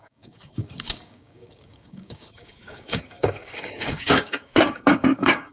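Handling noise from a cardboard box solar cooker, starting about half a second in: plastic and cloth crinkling and rustling, mixed with a rapid run of clicks, clinks and knocks. These come as a stainless-steel pot with a glass lid is lifted out with a cloth and set down on concrete, and they are loudest near the end.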